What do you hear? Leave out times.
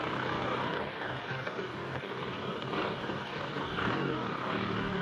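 Holden FC off-road race car's engine idling steadily and loudly.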